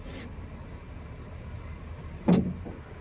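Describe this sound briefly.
Handling knocks and clunks as a small battery-powered mini chainsaw is picked up and moved about in a lift bucket.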